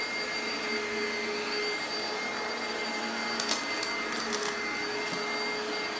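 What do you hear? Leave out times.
Oreck Commercial XL upright vacuum cleaner running steadily as it is pushed over carpet, a constant motor whine with a held high tone.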